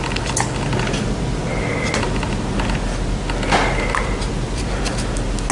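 A few faint light clicks of wooden chopsticks against stainless steel bowls as scallion and ginger pieces are picked out of broth, one or two with a brief metallic ring; the loudest clicks come near the end.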